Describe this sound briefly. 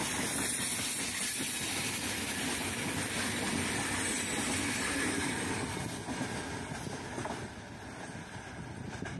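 Open gondola wagons of a freight train rolling past close by at speed: a steady, loud rumble and clatter of the wheels on the rails.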